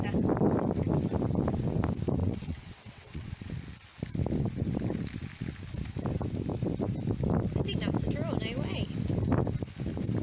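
Gusty wind buffeting the microphone, a rough noise that rises and falls, with a lull about two and a half seconds in.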